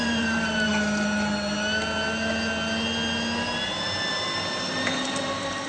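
Electric meat grinder running with a steady motor whine as it minces raw meat, fading away near the end.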